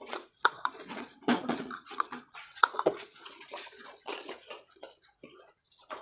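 Water splashing and trickling in short, irregular spurts with small knocks, as a betta fish is scooped out of a bowl with a little water and poured through a funnel cut from a plastic bottle into a glass bottle.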